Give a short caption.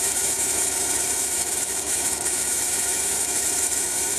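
Alternator-driven Tesla coil rig running at 20-volt operation: a steady mechanical drone under a strong high hiss.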